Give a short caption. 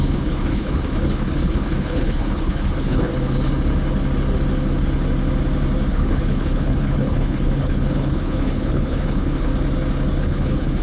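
Diesel engine of a fire brigade aerial platform truck running at a steady idle, powering the hydraulics while the boom lifts its basket.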